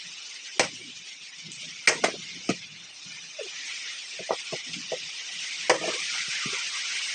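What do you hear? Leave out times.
Machete blows chopping and splitting firewood logs.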